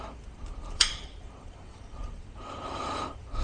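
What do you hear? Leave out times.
A man breathing heavily as he strains at a stubborn part on a motorcycle wheel, about six slow, faint breaths.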